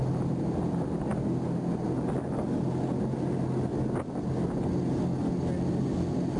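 Whale-watching boat's engine running steadily under way, a constant low drone, with some wind on the microphone.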